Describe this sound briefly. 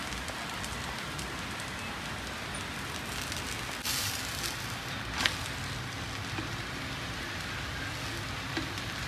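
Moong dal chilla sizzling in oil on a hot tawa, a steady frying hiss.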